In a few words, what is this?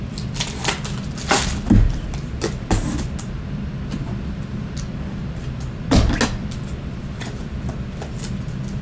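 card pack wrapper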